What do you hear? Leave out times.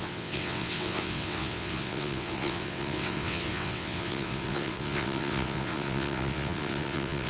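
Wet ground masala paste (onion, ginger, chili, tomato, melon seed and cashew) frying in hot oil in a kadai and being stirred with a metal spatula.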